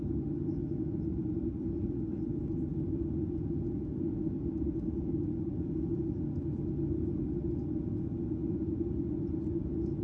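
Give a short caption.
Cabin noise of a Boeing 737-800 taxiing: a steady low rumble with a faint hum from its CFM56 engines at taxi power.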